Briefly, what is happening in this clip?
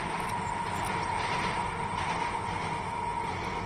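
Distant passenger train running across a long rail bridge: a continuous low rumble with a steady high-pitched tone over it.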